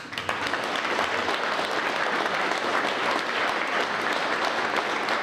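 Audience applauding: many hands clapping together, starting suddenly just after a speech ends and fading out near the end.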